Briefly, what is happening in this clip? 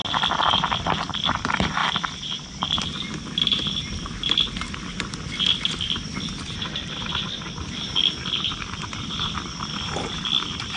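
Night chorus of frogs and insects, a high trill pulsing steadily, with a campfire crackling and giving off sharp pops now and then.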